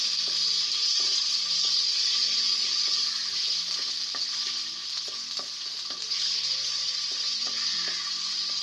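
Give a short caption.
Food sizzling steadily in hot oil in an aluminium pan, stirred with a wooden spatula that scrapes and knocks against the metal in short, irregular ticks.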